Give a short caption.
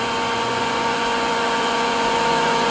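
Makita 2040 thickness planer running with a steady high whine.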